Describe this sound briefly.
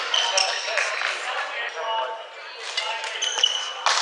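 Badminton hall ambience: overlapping chatter of many voices, short shoe squeaks on the wooden court, and sharp racket-on-shuttlecock hits.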